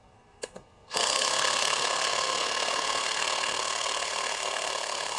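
14.4 V cordless screwdriver drill driving a long screw: a couple of short clicks, then the motor starts about half a second in and runs steadily under load for about four and a half seconds before stopping.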